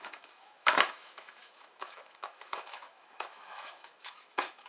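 Cardboard phone-box packaging handled by hand as an insert tray is lifted out: a sharp knock about a second in, scattered small clicks and rustles, and another knock near the end.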